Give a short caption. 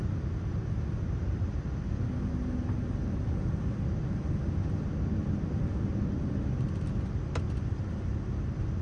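Steady low rumble of jet airliner noise, holding level without rising or falling.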